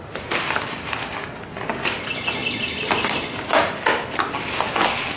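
Rubber bands being stretched and wrapped around a leather ball glove bound over a wooden block, with rustling, short squeaks and two sharp snaps about three and a half seconds in.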